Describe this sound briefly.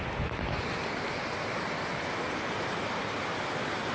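Steady, loud rush of fast-flowing water, a stream swollen by heavy rain.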